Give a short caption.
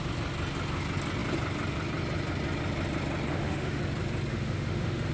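Crane truck's engine idling steadily.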